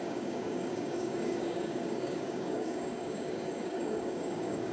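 Steady drone of an MRT train running on the line, a constant low hum that neither rises nor falls.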